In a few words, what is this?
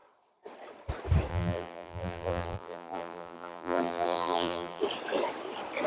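water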